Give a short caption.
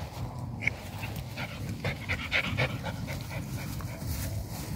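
Miniature pinscher panting softly as it noses through clover.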